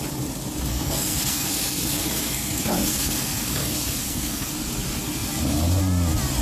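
Steak sizzling on a hot grill grate after being turned with tongs; the sizzle grows louder about a second in, and a brief knock sounds about two and a half seconds in.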